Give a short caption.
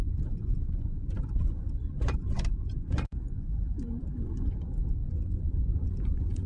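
Car cabin noise while driving: a steady low rumble of engine and tyres on the road.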